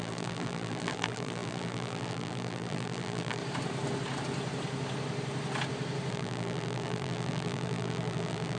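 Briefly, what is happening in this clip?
Truck engine running steadily, heard inside the cab as the truck drives slowly.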